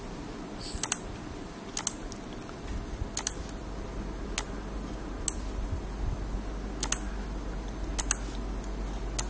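Sharp, sparse clicks of a computer mouse, roughly one a second and some in quick pairs, over a faint low hum that comes in about two and a half seconds in.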